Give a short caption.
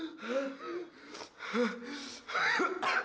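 A young man sobbing hard: uneven bursts of choked, gasping cries, broken by short pauses.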